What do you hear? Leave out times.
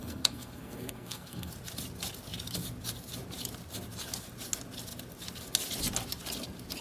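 Irregular small clicks, snaps and scratching of plastic wiring-harness clips, connectors and loom being pried loose with a hand tool and pulled about by hand.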